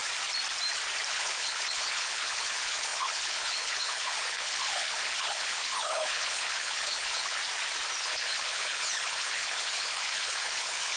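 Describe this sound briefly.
Steady hiss of water.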